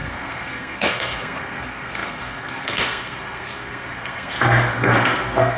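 Oracle cards being shuffled and handled, with sharp snaps of the deck about half a second in and again about two and a half seconds in. A short low voice sound, like a murmur, comes about four and a half seconds in.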